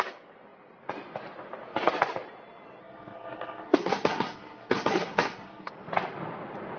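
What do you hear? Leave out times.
Aerial fireworks shells bursting in an irregular barrage of sharp bangs, each with an echoing tail, over a continuous rumble.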